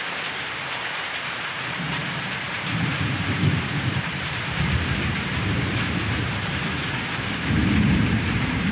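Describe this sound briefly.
Heavy rain falling steadily.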